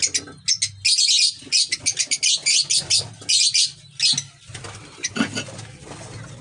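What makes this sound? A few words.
lovebird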